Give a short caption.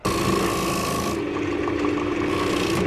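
Sandpaper held against a cherry bowl spinning on a wood lathe.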